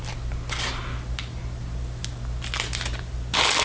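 A clear plastic parts bag and its cardboard box being handled, making faint crinkling and rustling with a few small clicks, louder near the end.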